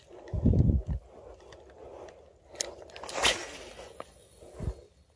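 Spinning rod and reel handled through a cast and retrieve: a short whoosh just after the start, then rustles and a few sharp clicks.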